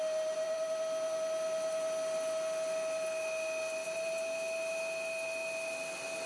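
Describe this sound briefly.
Hwacheon Hi-TECH 230BXL CNC lathe cutting carbon steel in three passes. First comes a steady, noisy cutting sound.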